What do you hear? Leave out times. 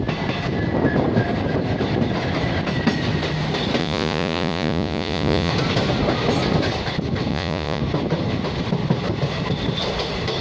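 Express train coach running at speed, heard from an open door: steady rush and clickety-clack of wheels on the rails. The rush is mixed with the noise of passing a freight train on the next track.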